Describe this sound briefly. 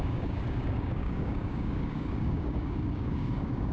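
Royal Enfield Himalayan single-cylinder motorcycle riding at steady speed, its engine running under a steady rush of wind noise on the helmet camera.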